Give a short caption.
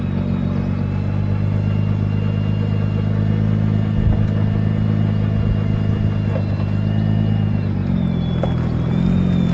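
Nissan GT-R R35's twin-turbo V6 idling steadily at the kerb.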